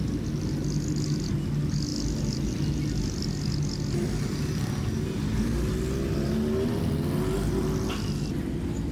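Motorcycle engines running at low revs as bikes ride off one by one, with one engine revving up and pulling away about halfway through.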